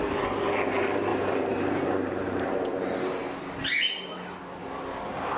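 An airplane passing overhead: a steady, loud drone of engines. About three and a half seconds in, a brief sharp high sound cuts across it and the drone carries on more quietly.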